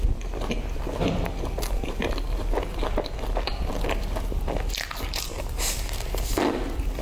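Biting into and chewing crumb-topped, cream-filled pastry puffs: soft crunching of the crumbly topping and chewing, heard as many irregular short crackles.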